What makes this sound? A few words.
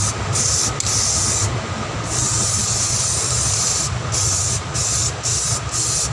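spray paint can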